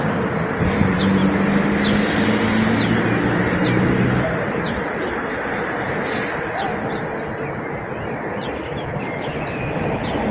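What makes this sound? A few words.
birds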